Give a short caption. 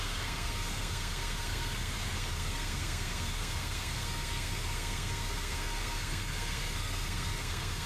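Shelled corn pouring from a hopper-bottom trailer's opened gate through a steel grate into a receiving pit: a steady rushing hiss over a low machinery hum.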